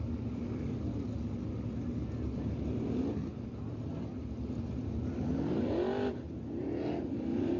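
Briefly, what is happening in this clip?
A field of winged dirt sprint cars racing around the oval, several V8 engines at once rising and falling in pitch as the drivers get on and off the throttle through the turns, swelling louder each time cars pass close.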